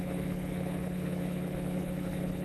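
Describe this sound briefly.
Gyroplane's engine and pusher propeller running at a steady power setting in flight, heard close up from a camera mounted on the aircraft.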